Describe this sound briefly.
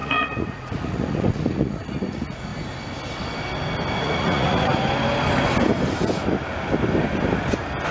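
NJ Transit articulated light rail car running past on street track, its motor whine gliding up and down over a steady rumble, with high wheel squeal and clicks from the rails.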